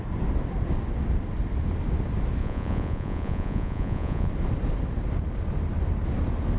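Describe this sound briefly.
Steady rumble of a car driving along, engine and tyre noise heavily overlaid by wind buffeting the microphone of a camera mounted on the outside of the car.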